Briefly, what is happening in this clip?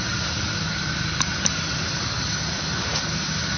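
Steady low background rumble.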